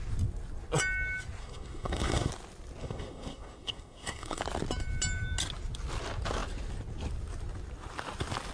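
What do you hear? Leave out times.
Digging in rocky ground with a steel hand trowel and bare hands: many sharp clicks and knocks of stones and gravel, some trowel strikes on rock ringing briefly.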